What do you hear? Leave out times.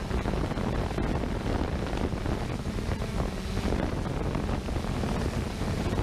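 Wind rushing over the microphone of a GoPro carried on a flying 3DR Solo quadcopter: a loud, steady rumbling hiss.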